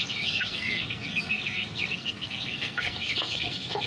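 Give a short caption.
A flock of young chicks peeping constantly in a dense high chatter, with hens clucking now and then underneath.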